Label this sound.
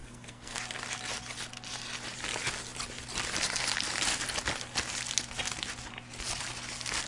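paper wrapper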